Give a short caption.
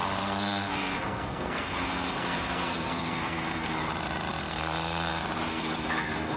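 FM-80 two-stroke race engine with a mini expansion chamber, on a motorized bicycle under way.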